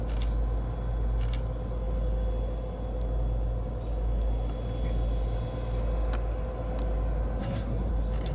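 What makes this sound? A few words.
diesel locomotive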